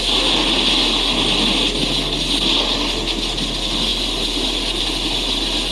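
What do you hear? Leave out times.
Steady rushing and scraping of snowboards sliding over the snow, with air rushing past the moving microphone and a constant low hum underneath.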